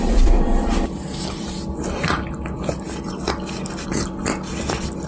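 A soft thump about half a second in as food bowls are set down on the floor, then a cat eating wet food from a ceramic dish: quiet, scattered licking and chewing clicks.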